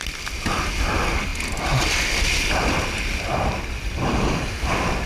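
Water rushing and slapping against the hulls of a Hobie 16 catamaran sailing through surf, in uneven surges, with wind buffeting the microphone. A quick cluster of sharp knocks comes right at the start.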